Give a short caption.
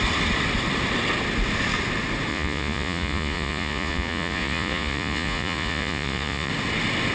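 A steady rush of ocean surf breaking and washing over rocks, with a few light knocks here and there.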